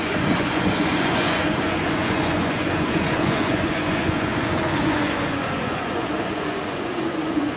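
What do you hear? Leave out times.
E-bike riding at about 35 mph in city traffic.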